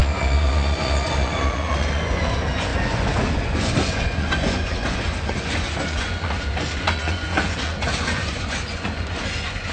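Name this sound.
train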